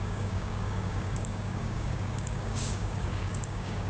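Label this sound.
mouse click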